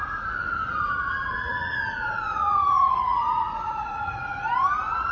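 Two police car sirens wailing out of step, their pitches sliding slowly up and down and crossing each other.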